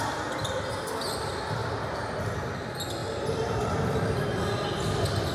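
Ball bouncing on a hard gym floor amid a steady hubbub of voices in a large echoing hall.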